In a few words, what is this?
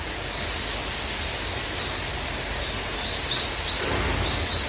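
outdoor ambience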